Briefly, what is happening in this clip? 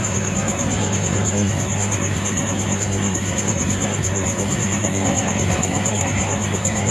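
Hot-air rework station blowing, a steady low hum, with a steady high-pitched trill above it.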